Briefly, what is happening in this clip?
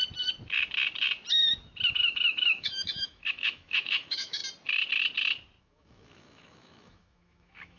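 Frogs calling in quick pulsed series over a steady high-pitched insect trill.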